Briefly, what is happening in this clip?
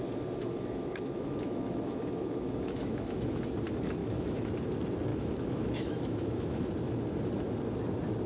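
Cabin noise of an Embraer 190 on its takeoff roll.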